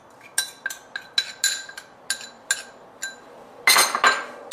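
Spoon and ceramic bowls clinking as seasoning paste is scraped out of a small bowl onto the lamb: about nine sharp, ringing clinks spaced a quarter to half a second apart, then a louder flurry of clatter about four seconds in.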